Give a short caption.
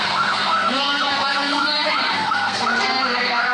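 Emergency vehicle sirens, one from an ambulance.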